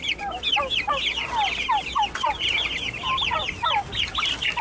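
Turkeys calling: a dense, unbroken run of quick, high, overlapping yelps and chirps.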